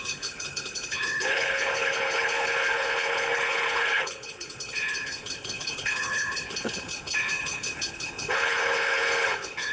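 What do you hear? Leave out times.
Pere Marquette 1225, a 2-8-4 Berkshire steam locomotive, working hard as it approaches.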